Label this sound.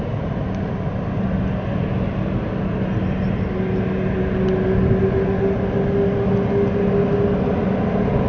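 jet engine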